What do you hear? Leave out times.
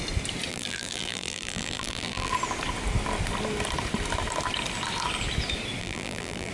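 Dark liquid poured from a metal cup into an aluminium mess tin: a soft splashing trickle with a faint ringing tone from the thin metal as the tin fills.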